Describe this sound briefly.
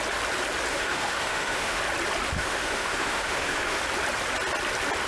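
Shallow creek water running and splashing down small stepped limestone ledges in a low, steady rush, like a desktop water fountain.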